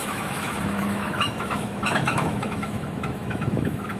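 Diesel engine of heavy construction machinery running steadily, with a few knocks around the middle.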